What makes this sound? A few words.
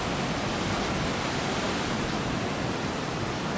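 ocean surf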